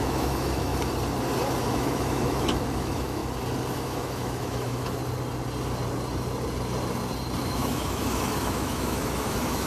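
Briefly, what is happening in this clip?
Bobcat mini excavator's diesel engine running steadily as the machine works its bucket.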